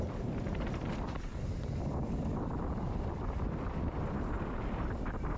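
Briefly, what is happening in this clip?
Steady wind rush over a GoPro action camera's microphone during a fast downhill mountain-bike descent, with scattered clicks and knocks from the bike over the trail.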